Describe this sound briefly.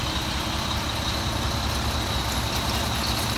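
Mack MR garbage truck's diesel engine idling steadily, with a low hum.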